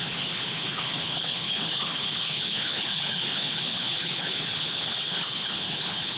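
Steady, high-pitched drone of insects calling, even throughout, with a short burst of hiss about five seconds in.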